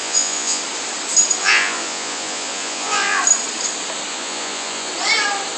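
Tabby cat meowing three times, short whining calls a second or two apart, wanting to be let back inside.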